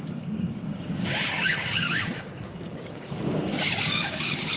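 Two kayak paddle strokes through shallow, weedy water, each a swishing splash about a second long, over a low steady rumble of wind on the microphone.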